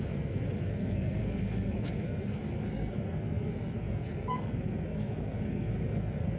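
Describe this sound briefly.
Steady low rumble of a moving vehicle.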